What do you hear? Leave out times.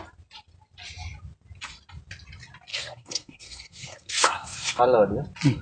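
Scattered light clicks and knocks of fried crabs and a wire mesh strainer being handled.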